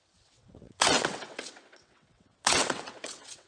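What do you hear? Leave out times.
12-gauge competition shotgun firing on a practical shooting stage.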